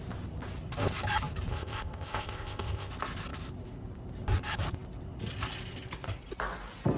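Soft scraping and rubbing as a flour tortilla is turned over and lifted out of a dry nonstick pan, with a few light knocks.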